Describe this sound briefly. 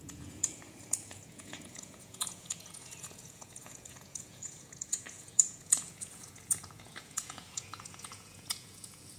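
Kittens eating wet cat food from a plastic bowl: quiet wet chewing and licking with many small sharp clicks.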